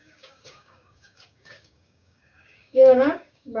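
Playing cards handled and sorted by hand, giving a few faint soft clicks and rustles, followed about three seconds in by a child's voice speaking.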